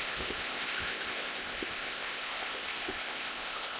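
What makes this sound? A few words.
flowing water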